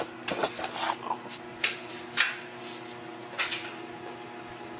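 Footsteps on a hard hallway floor: a handful of sharp, uneven clacks, thicker in the first half and sparser after, over a faint steady hum.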